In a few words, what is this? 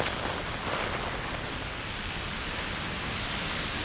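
dirt bike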